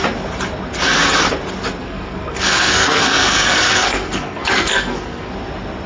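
ALPHA SF 101GL industrial sewing unit stitching in short spurts: four runs of the machine, the longest about a second and a half, with a steady low hum between them.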